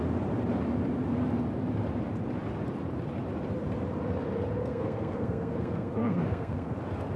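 Wind rushing over the microphone of a moving bicycle, mixed with road noise from passing traffic. About six seconds in there is a short falling whine.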